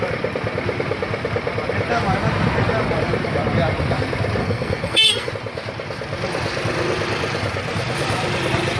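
Street traffic noise: an engine idling with a rapid even pulse under background voices, and one short vehicle horn honk just before five seconds in, the loudest sound.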